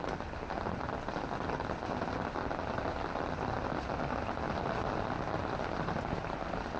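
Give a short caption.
Heavy rain falling steadily, a dense patter of drops drumming on an umbrella overhead.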